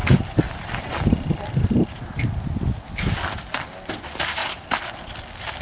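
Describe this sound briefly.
A draft horse's hooves thudding and knocking irregularly on a horse trailer's floor and ramp as he steps into and out of the trailer.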